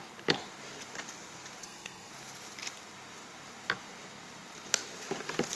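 Handling noise: red foil tinsel garland and plastic-wrapped snack packs crinkling and rustling, with scattered short clicks and taps as they are pressed and arranged around a bucket.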